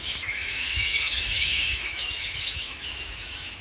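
Outdoor ambience of birds chirping in the trees, with a low rumble of wind on the microphone.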